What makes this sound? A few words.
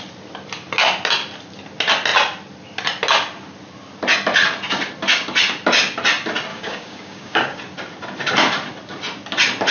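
palette knife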